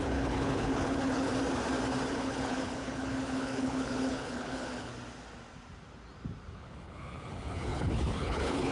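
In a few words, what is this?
train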